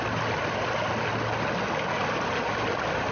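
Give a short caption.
Shallow, rocky river flowing over and around stones and boulders: a steady, even rush of running water.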